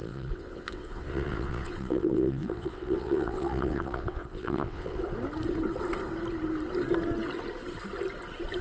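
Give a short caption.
Water gurgling and splashing over uneven low rumbling.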